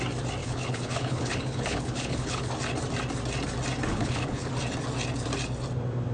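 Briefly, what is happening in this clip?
Kitchen work sounds: utensils clattering and liquid being handled over a steady machine hum.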